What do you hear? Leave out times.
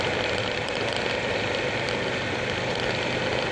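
Buell 1125R's V-twin engine running under way with wind noise rushing over the bike-mounted camera.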